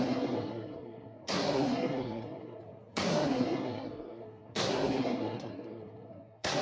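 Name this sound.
rifle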